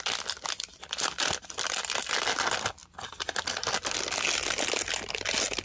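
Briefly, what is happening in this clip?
Thin clear plastic bag crinkling and rustling as a guitar effects pedal is handled and slid out of it.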